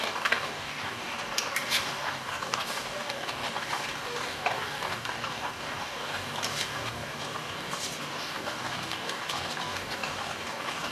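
Pot of jackfruit in water simmering on the stove: a steady bubbling hiss with scattered small pops.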